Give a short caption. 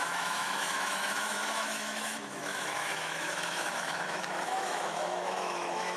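Several banger-racing cars' engines revving up and down as they race around the track, with tyres squealing and skidding at times.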